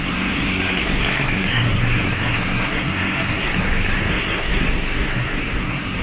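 N-gauge model train running along the track, a steady whirring hiss with a low hum, heard from a camera riding on the train.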